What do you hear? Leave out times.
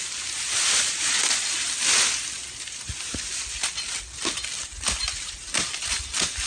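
Tall grass rustling as it is grabbed in handfuls.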